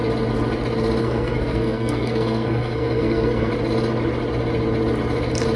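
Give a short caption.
Steady, even background hum of a running machine or appliance in the workshop.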